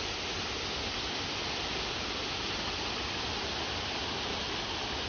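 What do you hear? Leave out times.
Creek water rushing over rocky rapids and a broad ledge waterfall.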